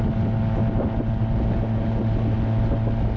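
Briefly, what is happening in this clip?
A small boat's motor running at a steady speed, humming evenly.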